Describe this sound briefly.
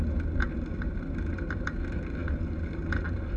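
Mountain bike rolling along a concrete path: a steady low rumble of tyres and wind on the camera, with scattered light clicks and rattles from the bike.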